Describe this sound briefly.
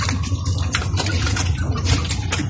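Several pigs eating, chewing and slurping their feed with many quick, irregular smacking clicks.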